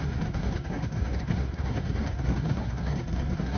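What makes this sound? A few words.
radial engine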